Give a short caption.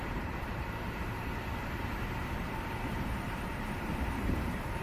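Steady low road and engine rumble of a car driving in slow highway traffic, heard from inside the cabin.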